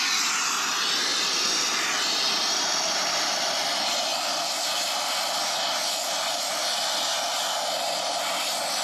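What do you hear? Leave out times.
Brazing torch flame hissing steadily on copper refrigerant line joints.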